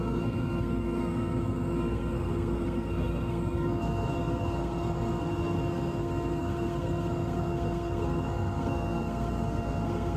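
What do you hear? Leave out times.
Aircraft engine drone heard from inside the cabin: a loud, even noise with several steady humming tones.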